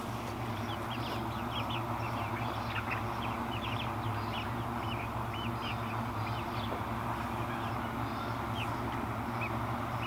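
Chickens making many short, high chirps at irregular intervals, over a steady background hiss.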